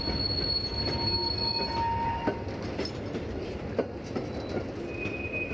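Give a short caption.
Freight train of hopper wagons rolling past: a steady rumble of wheels with irregular clacks over rail joints and points.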